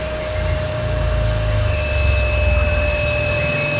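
Vacuum cleaner running on the solar inverter's output with a steady motor whine. Near the end the whine drops in pitch as the draining battery pulls the inverter voltage down, just before the load switches over to mains power.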